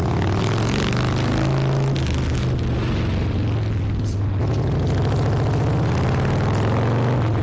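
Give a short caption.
Harley-Davidson Night Train V-twin running loud through Vance & Hines Big Radius pipes with the baffles removed, its pitch rising and falling as the throttle opens and closes on a ride.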